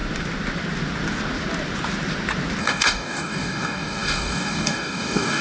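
Small plastic folding drone being handled, two sharp clicks close together about two and a half seconds in, with a few faint ticks around them, as its arms are folded against the body.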